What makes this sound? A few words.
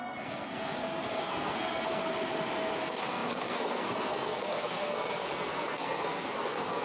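passenger train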